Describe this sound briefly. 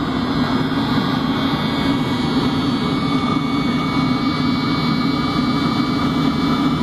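Webasto diesel heater running steadily at full power: the steady rush of its combustion-air fan and burner.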